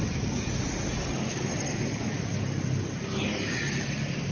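Steady street ambience of motorbike and car traffic running along a beachfront road.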